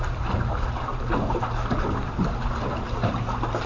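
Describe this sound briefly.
Wind buffeting the microphone, with small waves lapping and slapping against the hull of a jon boat in scattered little splashes.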